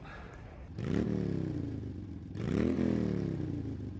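A motor vehicle engine twice rising sharply in pitch and then falling away slowly, each lasting about a second and a half. The first starts abruptly about a second in, the second about a second and a half later.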